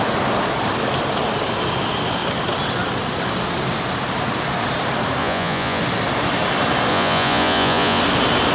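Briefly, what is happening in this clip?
Steady road traffic noise of cars and SUVs driving past on a wide road, an even rushing sound that holds at a constant level.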